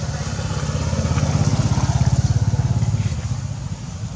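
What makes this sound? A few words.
vehicle engine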